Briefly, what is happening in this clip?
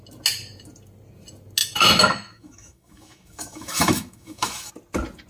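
A metal spoon and a ceramic dish clinking and scraping against a stainless steel mixing bowl as corned beef is scraped in and stirred into batter: a string of irregular clinks.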